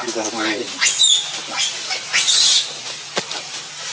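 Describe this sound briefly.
Birds chirping.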